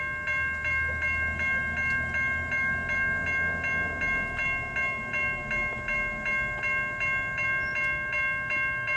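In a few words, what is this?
train horn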